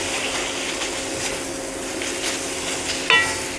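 Sausage, chicory and potatoes sizzling in oil in a stainless steel wok as they are stirred. Near the end come two sharp knocks half a second apart, each setting the metal pan ringing briefly.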